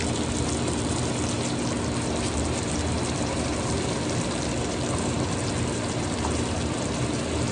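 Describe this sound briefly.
Broth boiling uncovered in a large stainless-steel stock pot on a gas burner: a steady bubbling and simmering hiss.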